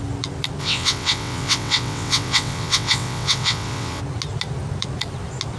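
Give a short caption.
Runs of sharp, irregular clicks, many in quick succession, over a steady low hum.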